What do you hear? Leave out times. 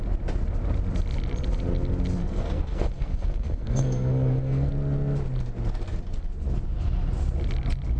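Škoda Felicia's engine heard from inside the cabin while the car is driven hard through a slalom course. The revs climb and drop again and again.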